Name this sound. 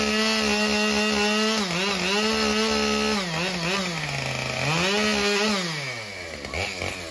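chainsaw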